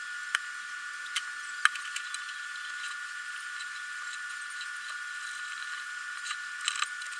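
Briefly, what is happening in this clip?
Hands handling a leather strip, a small plastic bottle and a wooden-handled tool on a wooden board: scattered knocks, clicks and light scrapes.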